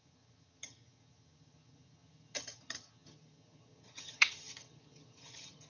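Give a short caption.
Handling noise: a series of sharp clicks and knocks over a steady low hum.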